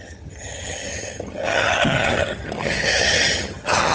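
A person breathing hard while walking: two long, noisy exhales of about a second each in the second half, with a soft low thud between them.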